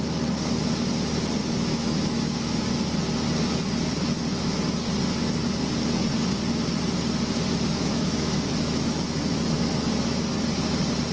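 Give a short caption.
Single-engine piston propeller plane's engine and propeller droning steadily at cruise, heard from inside the cabin along with the rush of air.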